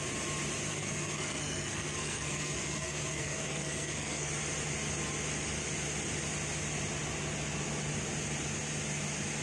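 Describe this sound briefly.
Steady hum and hiss of running machine-shop machinery around a DMG Mori NHX 8000 horizontal machining center, a constant low drone under a high hiss with no change in pitch or level.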